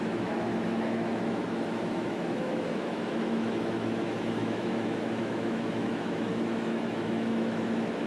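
New York City subway R train pulling into the station and slowing to a stop, with a loud, steady electrical hum over the rumble of the cars.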